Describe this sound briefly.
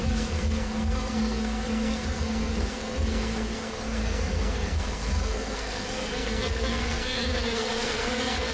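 Honeybees buzzing at a hive entrance: a steady, wavering hum of many wingbeats from a crowd of bees coming and going.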